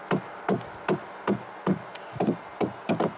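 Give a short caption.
Hand hollowing of a log dugout canoe.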